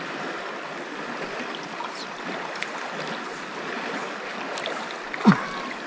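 Steady rush of a shallow river flowing over a rocky bed, with a short falling exclamation about two-thirds of the way through.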